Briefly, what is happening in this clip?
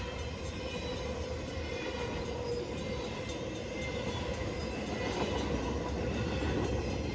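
BNSF intermodal freight train rolling through a grade crossing: steady rumble and clatter of the cars on the rails, with the crossing signal bells ringing.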